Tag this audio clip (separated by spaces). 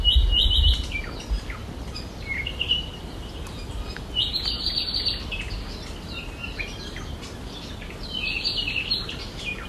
birds pacific rain-forest field-recording trail rainforest bird nature national-park volcanoes-national-park jungle hawaii south-pacific